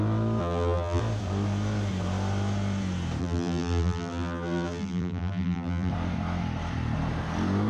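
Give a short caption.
Honda ATV's single-cylinder engine running under load through mud and water, its pitch rising and falling again and again as the throttle is opened and let off.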